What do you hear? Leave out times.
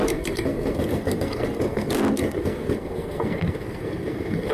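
Paintball markers firing rapid strings of shots, a dense stream of sharp pops with a few louder volleys.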